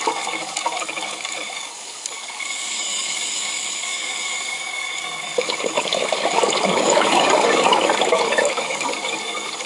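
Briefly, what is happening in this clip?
Scuba diver breathing through a regulator underwater: a short high hiss of inhaling.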